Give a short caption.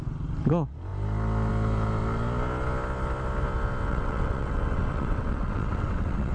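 Yamaha NMAX scooter's single-cylinder engine at full throttle from a standstill. After a moment of idling.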